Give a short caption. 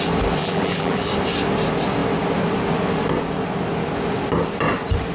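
Wooden rolling pin rolling out pie crust dough on a floured countertop: repeated scraping, rubbing strokes.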